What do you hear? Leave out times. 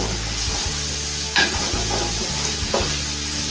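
Diced bell peppers and onion sizzling in butter and olive oil in a large aluminium pot as a wooden spoon stirs them, with a few sharp knocks of the spoon against the pot.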